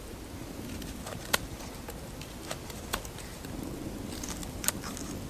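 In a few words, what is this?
knife carving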